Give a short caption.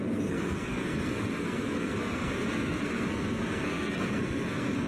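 Freight train of tank and grain hopper wagons rolling past close by: a steady, loud rumble of steel wheels on the rails.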